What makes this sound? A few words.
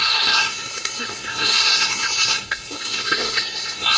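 goat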